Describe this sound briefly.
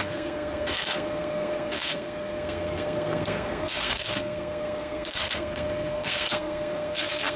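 Stick (arc) welding on thin steel exhaust pipe with a Flameweld MTA1650 multi-process welder set at about 78 amps.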